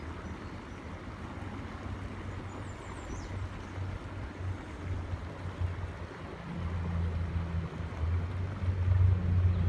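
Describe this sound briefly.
Shallow stream flowing over rocks, a steady rush of water.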